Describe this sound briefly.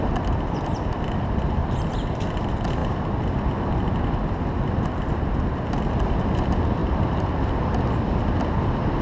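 Wind rushing over the microphone of a moving bicycle, with the tyres rolling on a paved asphalt trail underneath.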